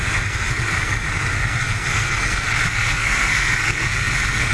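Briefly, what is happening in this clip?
Loud, steady rush of freefall wind over the camera's microphone during a skydive, a low rumble with a constant higher hiss that never lets up.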